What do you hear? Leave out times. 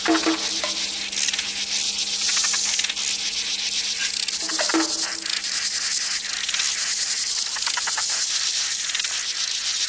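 Insect chorus ambience.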